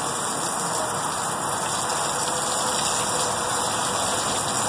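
Water spraying steadily from a garden hose nozzle onto potted plants.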